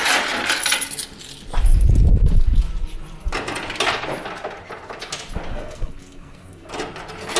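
Metal coins clinking and clattering in a coin pusher arcade machine, in short scattered bursts, with a heavier low rumble of coins and machinery about one and a half seconds in.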